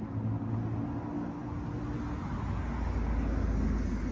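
Road traffic: a motor vehicle's engine hum on the street, growing louder toward the end as it comes closer.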